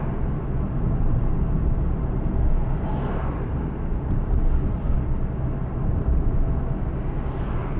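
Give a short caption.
Steady low road and engine rumble of a car being driven.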